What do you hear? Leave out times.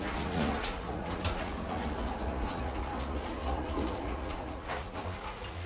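Inground hydraulic passenger lift in operation: a steady hum from the machinery while the car travels.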